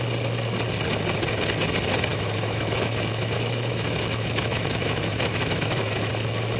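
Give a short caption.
Wilroc race car's engine running steadily at low revs, heard from inside the open cockpit as the car rolls slowly, its pitch rising and falling a little now and then.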